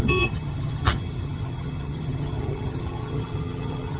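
Tesla Model 3 power trunk closing on command from a phone: a short beep about a third of a second in, a click about a second in, then a faint steady motor whine from the lid's strut motors as the lid lowers.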